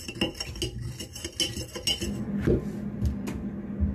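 Metal spoon stirring sugar into soy-sauce liquid in a glass measuring jug, rapidly clinking against the glass for about two seconds. A few separate knocks follow, the loudest near the three-quarter mark.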